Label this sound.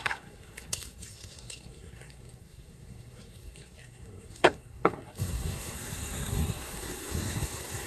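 watering can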